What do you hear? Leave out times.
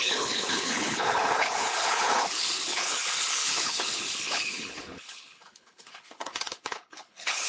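Woodworking sounds at the bench.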